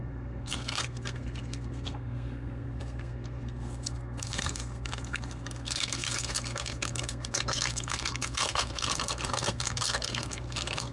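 Foil-lined wrapper of a Panini Donruss Optic football retail card pack being torn open and crinkled by hand: a couple of sharp crackles about half a second in, then dense crinkling and tearing from about halfway through.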